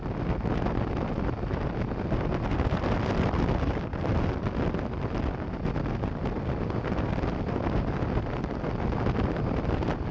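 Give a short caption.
Steady, heavy wind noise buffeting a GoPro microphone on a Harley-Davidson motorcycle riding at highway speed.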